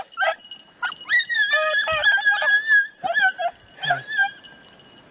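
Rabbit-hunting dogs giving tongue on a cottontail's trail: a run of high-pitched, squealing yips, thickest from about a second and a half to four seconds in.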